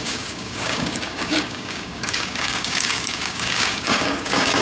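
Plastic packaging bags rustling and crinkling as they are handled, with small scattered clicks; the loudest crinkle comes near the end.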